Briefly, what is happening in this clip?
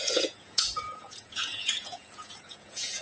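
A metal spoon and chopsticks clinking against a glass bowl of noodle soup in many short, sharp taps.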